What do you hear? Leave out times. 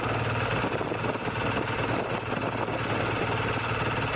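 2013 KTM 450 SX-F motocross bike's single-cylinder four-stroke engine.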